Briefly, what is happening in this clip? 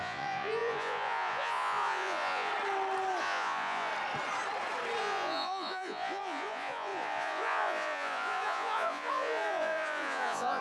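Crowd of spectators at a basketball game shouting and cheering, many voices overlapping without a break.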